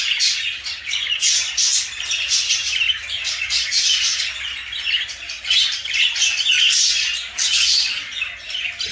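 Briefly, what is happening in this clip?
A flock of budgerigars chattering continuously, many birds calling at once in quick short chirps and squawks.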